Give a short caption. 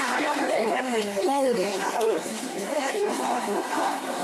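Chatter of many people talking at once, overlapping voices with no single speaker standing out, from a busy street market crowd.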